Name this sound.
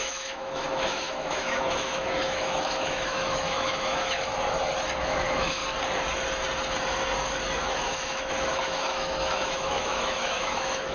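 vacuum cleaner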